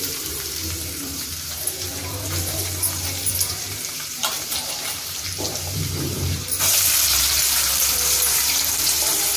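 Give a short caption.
Chopped garlic and onions sizzling in hot oil in a kadhai.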